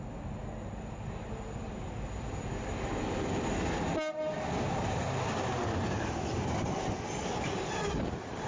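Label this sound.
freight train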